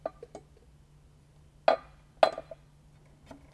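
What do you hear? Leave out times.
Aluminium transmission adapter plate clinking and knocking against the diesel engine block as it is fitted onto the dowel pins.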